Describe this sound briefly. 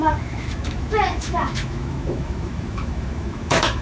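Nerf blaster firing foam darts.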